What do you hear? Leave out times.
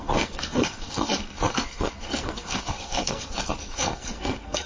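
Ice being crunched and chewed close to a clip-on microphone: a dense, unbroken run of crisp crackling bites.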